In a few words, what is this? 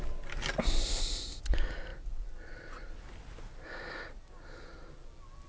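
tool handling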